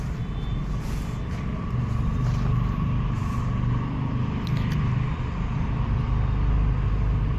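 A motor vehicle's engine running steadily with a low hum, growing a little louder about one and a half seconds in.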